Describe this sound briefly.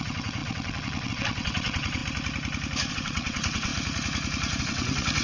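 Walking tractor engine running steadily as it pulls a fertilizer spreader across a rice paddy, with a fast, even pulsing beat.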